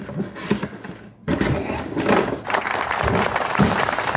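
Hands handling and rustling a cardboard box, then, after about a second and a half, a dense steady crackle of plastic packaging being crinkled.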